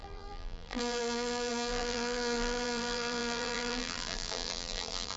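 A vehicle horn sounded in one long warning blast of about three seconds, a single steady note, as a truck crashes through the intersection. When the horn stops, a steady noise without pitch carries on.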